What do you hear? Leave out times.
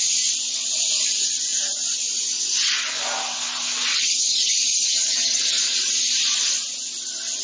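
Compressed air hissing steadily from a small gravity-feed paint spray gun as paint is sprayed onto a wall.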